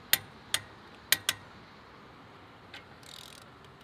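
Click-type torque wrench clicking on a wheel's lug nuts, each sharp click signalling that a nut has reached its set torque: four clicks in the first second and a half, then a fainter one about three seconds in.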